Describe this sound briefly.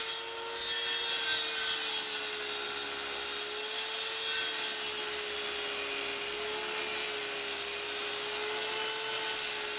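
Small table saw running, its circular blade cutting a wooden block with a steady whine that wavers a little in pitch.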